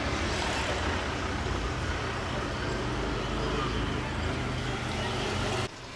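Steady road-traffic noise with a low engine rumble underneath, cutting off suddenly near the end.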